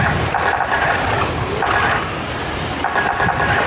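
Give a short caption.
Radio-controlled late model cars racing on a dirt oval. High-pitched motor whine rises and falls as they pass.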